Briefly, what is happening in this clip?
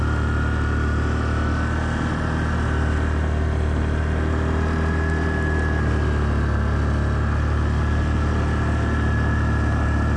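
2007 Yamaha Kodiak ATV's single-cylinder engine running while it pushes deep snow with a front plow blade.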